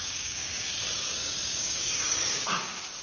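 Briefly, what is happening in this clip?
Mixed a cappella choir making breathy hissing sounds with high sliding pitch glides above them. It grows gradually louder.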